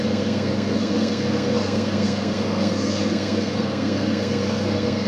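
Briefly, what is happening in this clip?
Bathroom tap left running: a steady stream of water into the sink.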